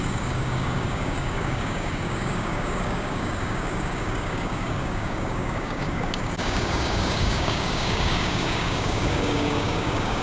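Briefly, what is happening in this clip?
Steady road traffic noise with vehicle engines running.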